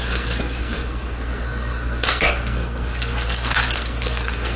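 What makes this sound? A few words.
card pack wrapper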